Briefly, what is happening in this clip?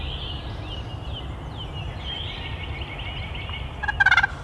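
Wild turkey gobbling.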